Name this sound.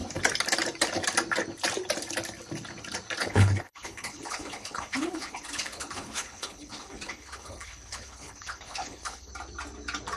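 pouring feed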